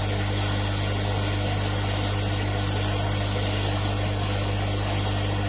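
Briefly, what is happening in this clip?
Metcal hot air station blowing a steady hiss of hot air onto a RAM chip to melt its solder, over a steady low hum.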